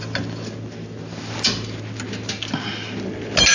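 A steel pry bar working against a car's rear subframe mount gives a few light clicks and taps. Near the end comes a loud, ringing metal clatter of hand tools being handled. A steady low hum runs underneath.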